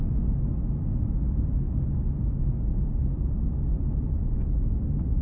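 Steady low rumble of a pickup truck driving on the road, engine and tyre noise heard from inside the cab.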